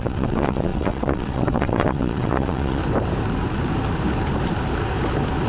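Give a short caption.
Wind buffeting the microphone at speed.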